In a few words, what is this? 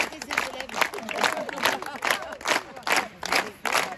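audience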